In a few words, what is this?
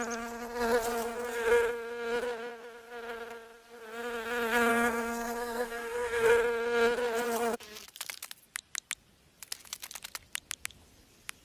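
fly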